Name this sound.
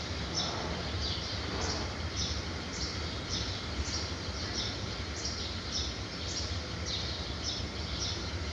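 marker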